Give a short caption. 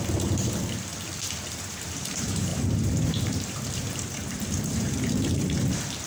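Heavy rain falling steadily.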